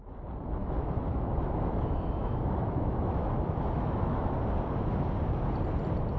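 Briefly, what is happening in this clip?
Strong wind buffeting the camera's microphone.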